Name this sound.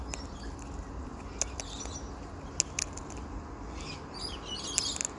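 cockatoo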